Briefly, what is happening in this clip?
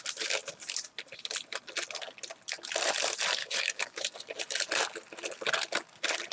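Paper and plastic packaging crinkling and tearing as a small package is unwrapped by hand. The rustling comes and goes irregularly.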